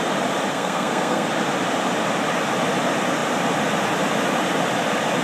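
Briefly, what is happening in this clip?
Ocean surf breaking and washing up the shore: a steady, unbroken rush of waves.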